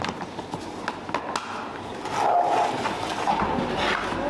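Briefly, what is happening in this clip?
Blue plastic storage bin's lid being handled and fitted onto the bin: a series of sharp hollow plastic clacks and knocks, with a short scraping clatter a little past the midpoint, over a steady background hiss.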